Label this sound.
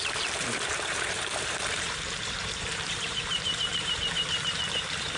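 frying fish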